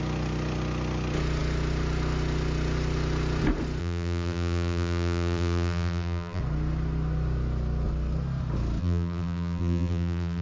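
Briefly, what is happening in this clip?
Engine running steadily, its tone shifting a few times as the load changes.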